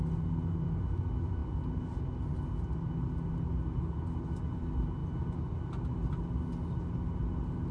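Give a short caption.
Airliner cabin noise while taxiing: a steady low rumble of the jet engines at idle and the cabin air system.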